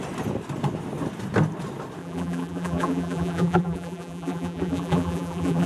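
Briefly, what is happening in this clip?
Miniature steam train running along 7¼-inch gauge track, heard from the rear passenger carriage.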